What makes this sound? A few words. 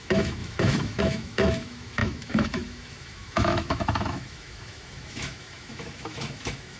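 container on pot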